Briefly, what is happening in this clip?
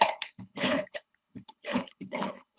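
Paper craft pieces being handled and positioned on a work surface: an irregular run of short rustles and taps.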